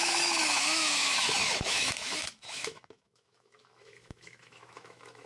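Power drill boring into a PVC furnace exhaust pipe, its motor pitch dipping and wavering under load, stopping about two and a half seconds in. A few seconds later, water trapped in the pipe starts running from the hole into a plastic bucket, growing louder.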